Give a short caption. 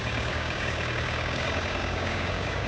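Forklift engine running steadily at a low, even speed.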